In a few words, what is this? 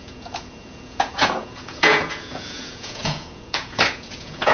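power cord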